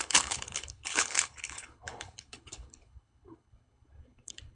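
Crinkling and clicking as a Topps Chrome baseball card pack and its stack of stiff cards are handled. It is busy for about the first two seconds, then a few scattered clicks, then almost quiet with one last click near the end.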